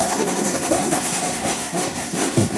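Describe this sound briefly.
Fingertips rubbed rapidly back and forth on a sofa's fabric upholstery: a steady, scratchy rubbing made of many quick strokes.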